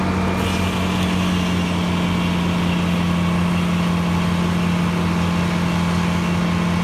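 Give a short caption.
Circular sawmill running with a steady engine hum while its large blade saws a big log, thought to be yew.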